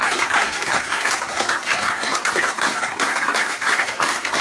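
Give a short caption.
A small crowd applauding steadily, many hands clapping fast.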